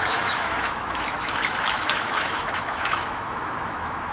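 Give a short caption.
Radio-controlled toy boat's small electric motors running as its styrofoam ball wheels paddle through shallow water, a steady splashing and churning over a low motor hum.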